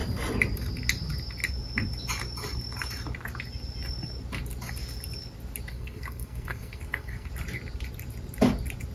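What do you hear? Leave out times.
A cat eating its food: faint, irregular chewing clicks and crunches.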